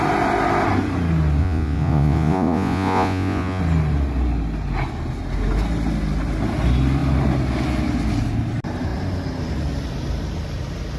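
Mahindra Bolero's diesel engine revving up and down several times as the SUV pulls out of a muddy patch, then running more evenly as it drives off.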